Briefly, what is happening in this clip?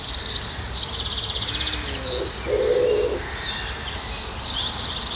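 Garden birdsong: small birds chirping and twittering throughout.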